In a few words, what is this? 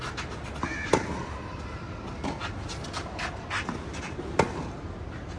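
knock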